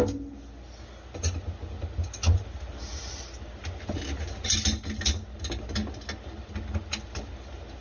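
Metal wrenches clicking and knocking on a sink shutoff valve's supply-line fitting as it is tightened to stop a drip: irregular sharp clicks, the loudest about two seconds in, over a steady low rumble.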